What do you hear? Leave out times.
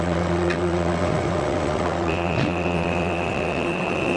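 Engine of a construction-site rail vehicle running steadily as it travels.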